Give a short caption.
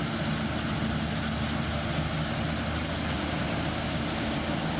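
Claas Lexion combine harvester at work cutting rapeseed.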